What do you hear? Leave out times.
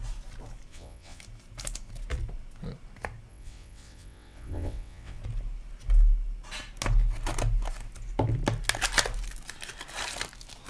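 Foil trading-card pack wrapper being torn open and crinkled by hand, with irregular crackling and sharp clicks.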